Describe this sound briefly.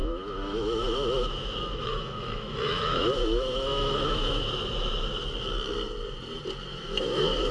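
Yamaha YZ 250 motocross bike engine heard from a camera on the bike, revving up and down as the rider works the throttle over the dirt track, its pitch rising and falling in quick waves.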